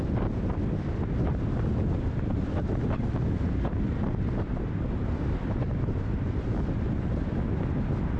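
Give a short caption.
Wind buffeting the microphone over the road noise of a moving car, a steady low rumble.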